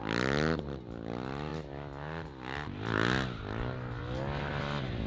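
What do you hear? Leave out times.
Motorcycle engine revved hard and let off again and again, its pitch sweeping up and down, with tyre scrub and skid noise from drifting and burnouts.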